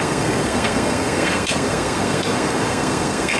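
A few light clicks and taps as the laptop's cooling fan and motherboard are handled, the sharpest about one and a half seconds in and two close together near the end, over a steady hiss.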